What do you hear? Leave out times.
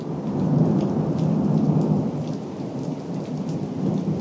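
Steady rain falling, with rolling thunder.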